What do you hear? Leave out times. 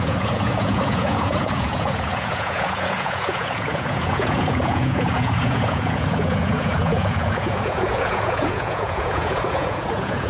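Shallow stream running over rocks, a steady rushing and burbling of water.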